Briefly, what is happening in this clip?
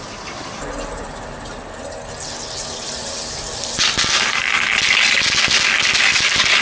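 Shower head spraying water into a plastic rain gutter, a steady hiss of running water.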